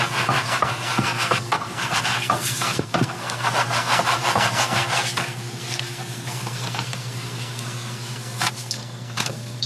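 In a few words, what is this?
flour sieving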